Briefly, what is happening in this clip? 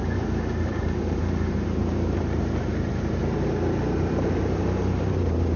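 Quad bike (ATV) engine running under way with a steady low drone.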